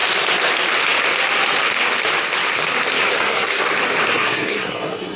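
Audience applauding, the clapping dying down near the end.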